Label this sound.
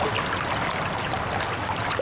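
hiss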